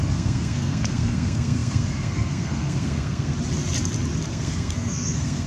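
Steady low outdoor rumble, with a faint hiss and a short high chirp about five seconds in.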